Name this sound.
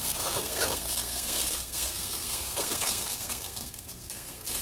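plastic drop cloth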